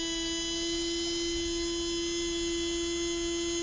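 Tamiya stock brushed motor spinning unloaded on a motor dyno at about 20,400 RPM from a 7.4 V LiPo setting: a steady electric whine with many overtones.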